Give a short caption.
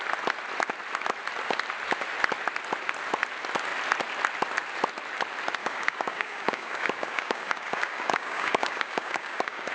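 Audience applauding, dense clapping at a steady level.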